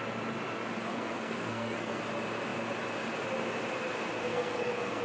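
MTA R160 subway train running along an underground station platform: a loud, steady rumble of wheels on rail with a faint, steady whine from its motors.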